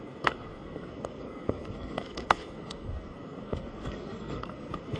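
Footsteps on a muddy path littered with sticks, with scattered sharp clicks underfoot and a louder thump near the end.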